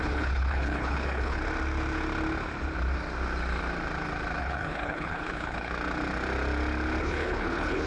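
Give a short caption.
Racing kart engine heard from on board at speed, its pitch climbing as the throttle opens and dropping away when the driver lifts for corners.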